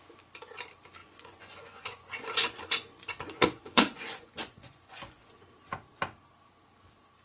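The metal screw band of a glass mason jar clinking and scraping as it is set over the flat lid and twisted down onto the jar's threads. It is a busy run of sharp clicks and metal-on-glass scrapes, loudest in the middle, that stops about a second and a half before the end.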